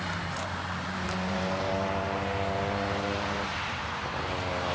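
Twin electric motors and propellers of an FMS F7F Tigercat RC model plane droning in flight. The steady multi-note hum fades briefly about four seconds in, then returns.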